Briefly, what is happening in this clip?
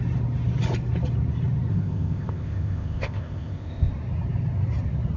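Tennant S20 ride-on floor sweeper's engine idling steadily as a low hum, with a few light clicks.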